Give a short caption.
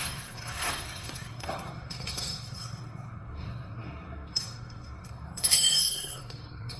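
Small metal assembly parts being handled.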